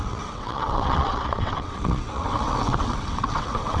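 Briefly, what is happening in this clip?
Kona Honzo ESD hardtail mountain bike rolling fast down a dirt trail: a steady rumble of knobby tyres on dirt, roots and rocks, with the bike rattling and wind buffeting the camera's microphone.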